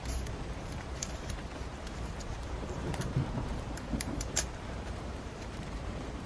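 Sparse, irregular light clicks and taps from pens and book pages being handled during annotating, over a steady low hum. The two sharpest clicks come about four and four and a half seconds in.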